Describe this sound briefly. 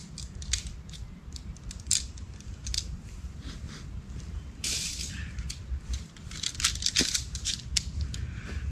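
Irregular sharp clicks and snips of hand work with a small tool, over a steady low rumble.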